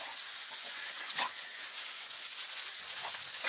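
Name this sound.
hose spray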